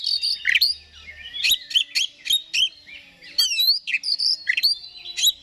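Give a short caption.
Oriental magpie-robin (kacer) singing loudly in bursts of rapid, varied whistles and chattering notes, one phrase after another with short pauses between.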